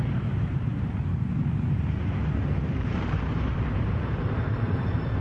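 Engines of B-17 Flying Fortress bombers droning: a deep, steady rumble.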